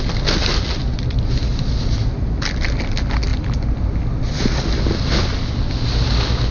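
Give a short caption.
Wind buffeting the microphone as a steady low rumble, over rustling of plastic and packaging and scattered clicks and knocks as discarded goods are rummaged through.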